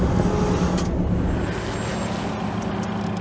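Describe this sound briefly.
Car driving on a dirt forest track, heard from inside the cabin.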